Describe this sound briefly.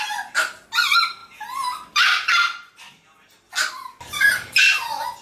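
Maltese dogs whining and yipping in a string of short, high-pitched calls, several sliding down in pitch: left behind at the door, they are protesting at not being taken along.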